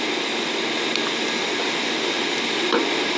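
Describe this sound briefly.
923 series Doctor Yellow Shinkansen inspection train rolling slowly past, a steady hum and hiss with faint high whines. Two sharp clicks.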